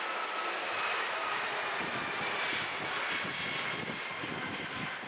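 Airbus A340-600's four Rolls-Royce Trent 500 turbofans as the airliner flies past overhead: a steady jet roar with a faint fan whine drifting slowly lower in pitch, and a rough low rumble that builds in the second half.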